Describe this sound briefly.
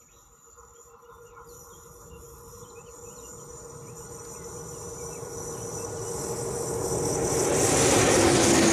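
Freight train approaching and passing close by.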